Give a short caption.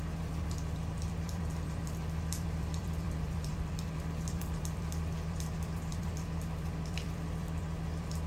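Steady rain falling, with scattered raindrops ticking close by over a constant low hum.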